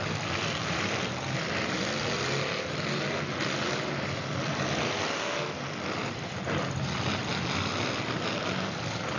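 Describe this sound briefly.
Demolition derby cars' engines revving hard, their pitch rising and falling again and again over a constant din of other running engines.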